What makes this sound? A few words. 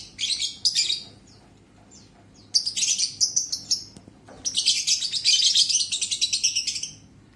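lovebird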